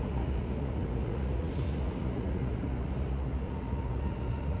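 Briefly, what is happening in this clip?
Tokyo Metro Marunouchi Line subway train running through a tunnel, heard from on board: a steady rumble of wheels on rail with a faint steady whine.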